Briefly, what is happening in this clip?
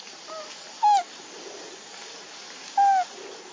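Macaque giving short, arched coo calls.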